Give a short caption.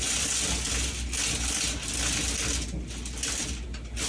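A fabric roll-up window shade being raised by hand, rustling and swishing in a series of short bursts, over a steady low hum.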